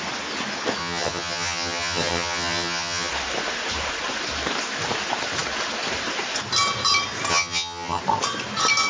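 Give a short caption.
Steady rain falling on the tent, with scattered metallic clinks and knocks of camping gear being handled.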